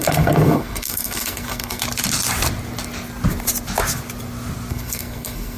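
Scissors snipping the top off a trading-card booster pack, then the pack wrapper crinkling and rustling as it is handled. The loudest snipping and crinkling comes about half a second to half a second in, and then thins to scattered small clicks.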